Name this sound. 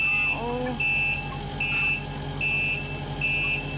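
track loader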